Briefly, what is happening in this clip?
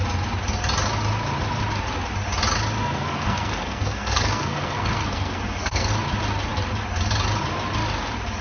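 Massey Ferguson 65 tractor's four-cylinder gasoline engine running and surging.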